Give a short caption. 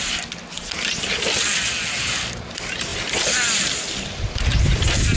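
Rod and baitcasting reel handling during a hook set on a bass: a few sharp clicks and scraping sweeps.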